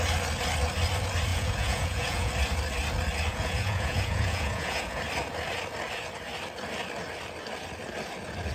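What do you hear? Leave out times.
Hand-cranked ice auger drilling through thick lake ice: a steady grinding scrape as its spiral blades cut into the ice.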